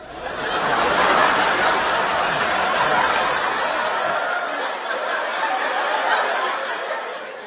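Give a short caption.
Studio audience laughing.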